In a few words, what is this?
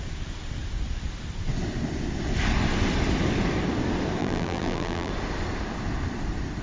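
ocean waves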